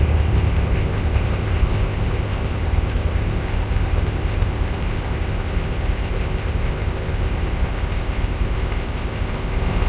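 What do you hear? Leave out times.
The bus's Iveco Cursor 9 diesel engine running steadily at low revs, heard from inside the cabin.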